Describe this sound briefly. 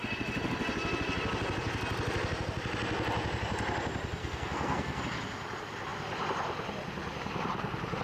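Boeing CH-47 Chinook tandem-rotor helicopter in flight: the rapid, even beat of its two rotors, with a high turbine whine from its twin turboshaft engines that drops slightly in pitch.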